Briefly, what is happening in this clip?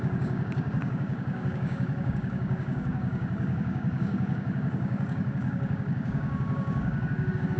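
Motorcycle engine running steadily as the bike is ridden along the road.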